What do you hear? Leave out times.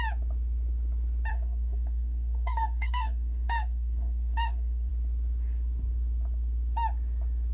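A puppy whining in short, high squeaks that come in runs of several, with pauses between the runs, over a steady low hum.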